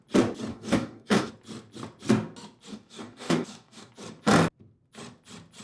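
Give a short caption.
Cordless drill-driver with a Torx bit running screws into the sheet-metal front panel of a dishwasher door.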